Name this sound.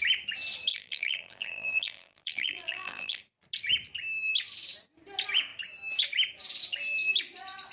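prinia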